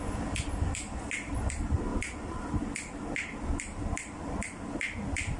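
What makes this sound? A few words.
clicks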